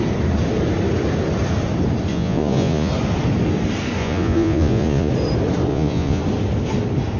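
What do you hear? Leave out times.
Freight train of boxcars and centerbeam lumber flatcars rolling past: a steady rumble of wheels on rail.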